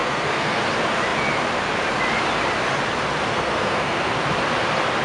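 Leaves of a tree rustling in the wind: a steady, even hiss.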